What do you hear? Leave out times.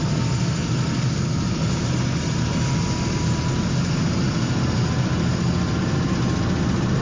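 Helicopter running close by: a steady rotor and engine rumble, with a turbine whine that climbs slowly in pitch.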